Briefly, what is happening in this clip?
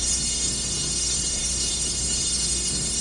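Steady electrical hum and buzz with no other sound, the line noise of a blank stretch of an old video transfer.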